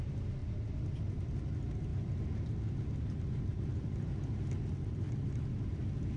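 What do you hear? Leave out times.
Steady low rumble of a Boeing 777-300ER's GE90 engines and rushing air, heard inside the passenger cabin.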